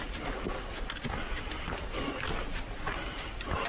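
Footsteps of a hiker climbing a rocky shale mountain trail: a steady walking pace, about three steps every two seconds.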